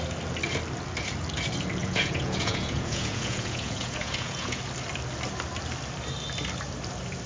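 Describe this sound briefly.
Chicken skin deep-frying in hot oil: a steady sizzle thick with small crackles and pops, over a low steady hum.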